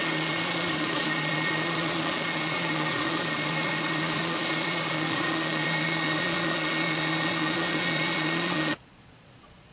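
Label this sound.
spindle sander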